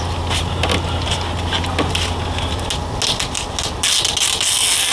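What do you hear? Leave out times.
Hands and a plastic squeegee rubbing and scraping over a wet vinyl decal and its transfer tape on a trailer's side.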